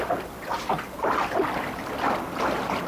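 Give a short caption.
Water splashing from paddling swimming strokes: repeated short splashes.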